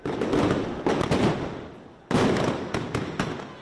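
Two loud bangs about two seconds apart, each trailing off slowly in a long echo, from crowd-control munitions fired at street protesters amid tear gas.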